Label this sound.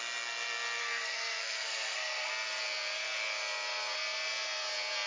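angle grinder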